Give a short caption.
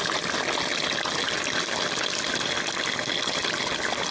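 Pork humba (pork hock and ham in a thick sauce) bubbling at a simmer in a pot.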